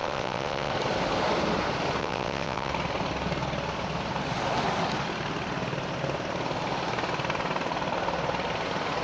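Helicopter hovering low near overhead power lines, its rotor and engine sound holding steady throughout.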